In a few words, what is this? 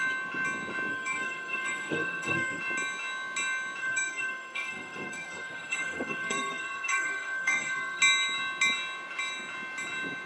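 train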